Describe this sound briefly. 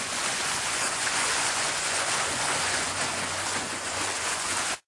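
Water rushing out of a concrete culvert into a drainage ditch, with wind buffeting the microphone.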